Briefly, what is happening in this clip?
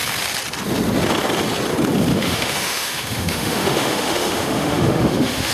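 Wind rushing over the microphone and skis hissing and scraping on the snow during a downhill ski run.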